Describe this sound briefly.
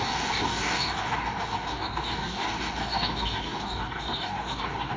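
Crawler bulldozer working, its steel tracks squealing and clanking over the engine's running.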